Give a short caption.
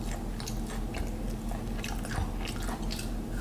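Close-up chewing and biting of mutton biryani eaten by hand: wet mouth clicks and smacks at an irregular pace, over a steady low hum.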